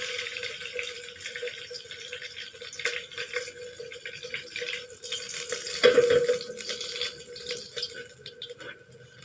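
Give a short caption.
Oil sizzling in a nonstick wok as pieces of sun-dried tilapia are fried and turned with a spatula, with scrapes and knocks of the spatula; the sizzle dies down.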